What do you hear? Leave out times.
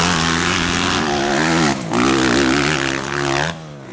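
Motocross dirt bike engine revving hard close by, its pitch rising and falling with the throttle and gear changes.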